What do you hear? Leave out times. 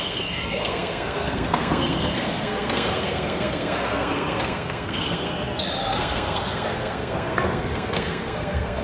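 Badminton rackets striking shuttlecocks in a reverberant sports hall, sharp irregular hits from several courts, mixed with short high squeaks of shoes on the court floor and the steady chatter of players.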